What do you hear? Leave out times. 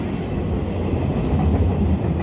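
A freight train's diesel locomotives sound a short horn blast.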